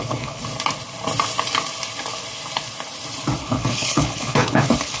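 Onions and freshly added diced red pepper sizzling as they fry in oil in a stainless steel pot, with a wooden spoon stirring and knocking against the pot. The stirring gets busier and louder about three and a half seconds in.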